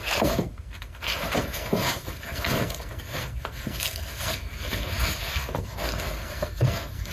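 Soft rustling and handling noise of nylon pack fabric and webbing straps as a rucksack frame and harness are worked by hand, with one sharp knock about six and a half seconds in.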